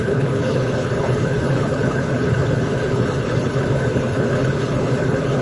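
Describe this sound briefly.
Steady hum of a running electric motor with a few faint whining tones, unchanging throughout.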